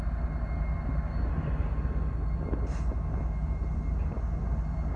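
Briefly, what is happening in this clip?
BNSF diesel freight train rolling past: a steady low rumble with a faint constant hum.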